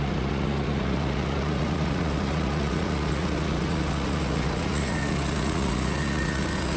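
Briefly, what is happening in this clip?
1953 Detroit Diesel 3-71, a three-cylinder two-stroke diesel, running steadily under power as a sawmill power unit.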